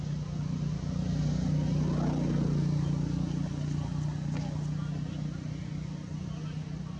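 A motor vehicle's engine hum going past, swelling to its loudest about two and a half seconds in and then slowly fading.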